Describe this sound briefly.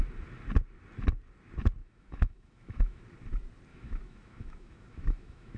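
A horse's hoofbeats on grass turf, heard from a camera on the rider.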